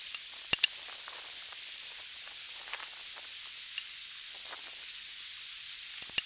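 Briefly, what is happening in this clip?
Axe striking a log in short chops.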